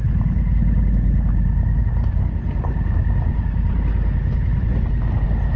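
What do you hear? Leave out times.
Adventure motorcycle riding along, its engine running steadily under a heavy low rumble, with a faint steady whine and scattered small clicks and knocks.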